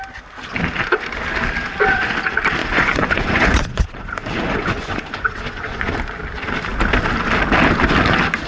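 Mountain bike riding fast down a wet, muddy trail: tyres rolling on the dirt and wind rushing over the camera microphone, with the bike rattling and knocking over bumps and a sharp knock about three and a half seconds in. The rush swells about half a second in.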